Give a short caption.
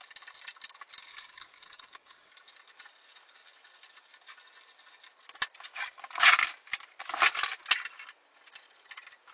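Metal and wooden parts of a planer-thicknesser being handled while it is converted from jointer to thicknesser.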